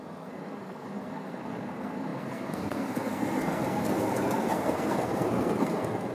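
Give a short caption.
Gauge 1 model train rolling along the garden track, its wheels rumbling on the rails.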